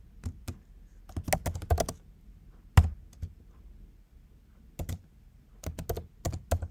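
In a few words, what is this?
keyboard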